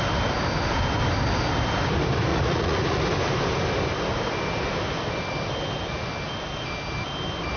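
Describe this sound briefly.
DJI Mavic Pro remote controller sounding its warning alarm.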